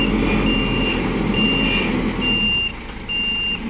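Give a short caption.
Merlo telehandler's engine running and revving as it works the pallets off the trailer, with scattered metallic knocks.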